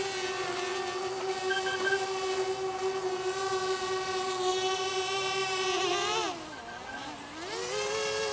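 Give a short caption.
Parrot Bebop quadcopter's propellers whining steadily in hover.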